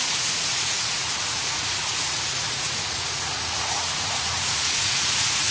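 Wind blowing through a reed bed, the stems and leaves rustling in a steady hiss.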